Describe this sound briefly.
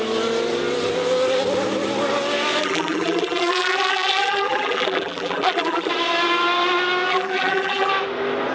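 Racing car engine revving hard as it accelerates through the gears.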